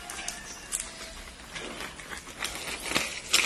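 Scissors snipping through a plastic courier pouch, faint and irregular, with the plastic crinkling between cuts.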